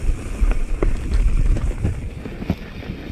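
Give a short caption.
Wind buffeting an action camera's microphone as a mountain bike descends a dirt singletrack: tyres rumbling over the dirt and the bike rattling and knocking over bumps.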